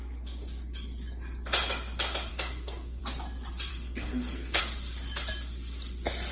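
Pieces of crispy fried chicken being handled in a bowl: a run of sharp crackles and clicks from the crunchy breading and the bowl, starting about one and a half seconds in.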